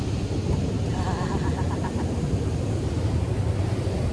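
Automatic car wash running over the car, heard from inside the cabin: water spray and wash machinery give a steady, loud, low noise on the car body.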